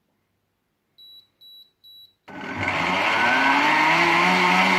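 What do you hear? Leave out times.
Countertop blender on its self-cleaning program.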